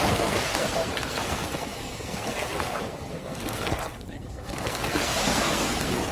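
Small sea waves washing and lapping at the shoreline. The wash eases off about four seconds in and swells again.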